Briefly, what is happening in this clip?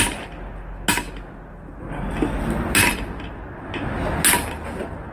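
Hammer blows on a steel chisel set against the wheel bearing in an Opel Corsa rear brake drum held in a vise, knocking the bearing out of the hub. The sharp metal strikes come in irregular clusters with short pauses between them.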